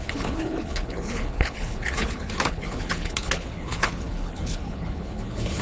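Domestic pigeons cooing softly, with scattered small clicks and rustles and a short rustling burst near the end.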